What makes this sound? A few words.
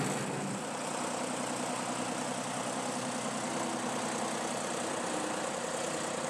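tractor engine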